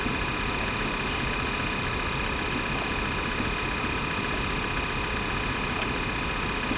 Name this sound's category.
Sound effects > Objects / House appliances